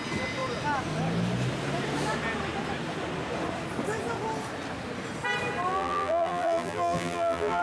Avenue de Flandre, Paris, France - Flea market sellers [Avenue de Flandre]
Vide grenier brocante Avenue de Flandre.traveling.Pas cher.2 Euros les cds.
voix des vendeurs.Ambiance de rue.Traveling.
Walking across a Flea market Avenue de Flandre.Sellers'voices.street ambiance.Traveling.
/Binaural recording using roland cs10-em pluged into zoom h4n
19 April 2014, 13:21